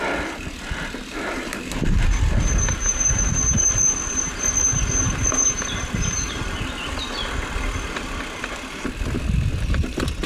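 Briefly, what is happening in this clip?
Mountain bike riding over a rough trail, the bike rattling and knocking, with wind rumbling on the microphone.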